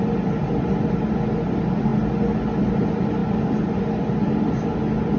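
Steady room ventilation hum holding a few constant tones, with a faint dry-erase marker stroke on a whiteboard near the end.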